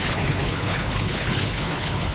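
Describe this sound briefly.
Heavy dump truck's diesel engine running steadily.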